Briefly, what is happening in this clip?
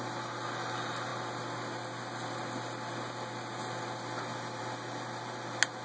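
Steady low hum over faint hiss.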